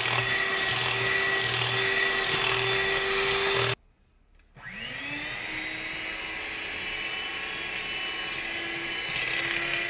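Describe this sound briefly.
Electric hand mixer running steadily with its beaters whipping butter and powdered sugar in a steel bowl for buttercream.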